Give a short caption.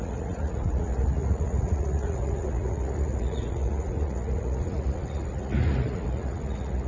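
Outdoor ambience: a steady, high-pitched chorus of crickets over a low rumble.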